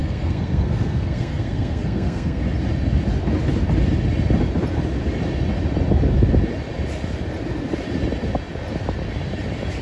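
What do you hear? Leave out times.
Freight train tank cars rolling past close by: a steady rumble of steel wheels on the rails with repeated clickety-clack.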